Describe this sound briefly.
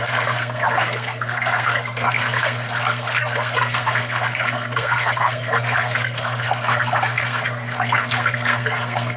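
Arno Lavete Intense Delicate semiautomatic top-load washer in its final agitation, churning a duvet and blanket in water: a steady rush of swirling water over the constant low hum of the machine's motor.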